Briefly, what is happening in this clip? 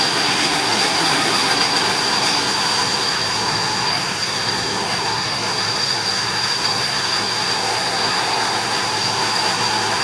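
Small compact tractor's diesel engine running steadily at working speed as the tractor, on steel cage wheels, drags a levelling board through a flooded rice paddy.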